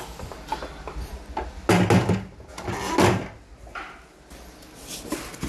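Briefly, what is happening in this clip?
Handling noise while a CNY portable embroidery machine is lifted out of its polystyrene foam packing and cardboard box and set down: scattered knocks and thunks.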